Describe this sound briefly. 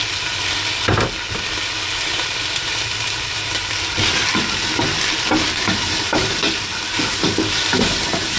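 Ground pork frying with garlic, onion and tomato in a hot metal pan: a steady sizzle, with the stirring utensil scraping and clicking against the pan, a few knocks louder than the rest.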